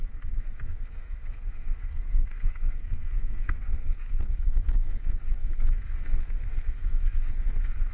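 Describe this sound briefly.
Mountain bike riding over a rough dirt track, the bike rattling and knocking over bumps, with a steady low rumble of wind buffeting the microphone.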